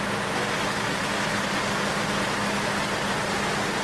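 Fire engines running steadily while they pump water to hoses and an aerial ladder nozzle: a loud, even rush with a constant hum underneath.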